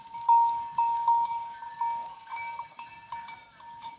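Metal bells on a herd of walking goats, clinking irregularly: one clear bell note struck again and again, about three times a second, with the jangle of other bells behind it.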